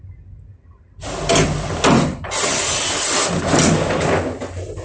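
HP DesignJet T2300 large-format printer releasing a finished copy: a loud mechanical rasp and paper rustle as the printed sheet is cut off and slides out, starting about a second in, with several louder surges over about three seconds, then fading.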